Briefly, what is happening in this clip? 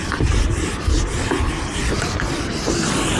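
Handheld eraser rubbing across a whiteboard in wiping strokes, with a few small knocks.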